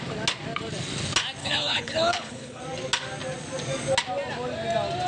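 Metal serving spoon clanking against the rim of a large metal biryani pot (degh) as rice is scooped out and served, sharp knocks about once a second, six or so in all.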